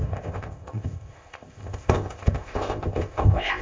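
Pigs grunting, short repeated grunts that come more often in the second half, over a low rumble.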